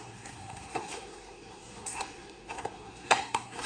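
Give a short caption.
Black plastic battery-box cover of a three-wheel electric scooter being worked back into place by hand: irregular clicks and knocks of plastic parts.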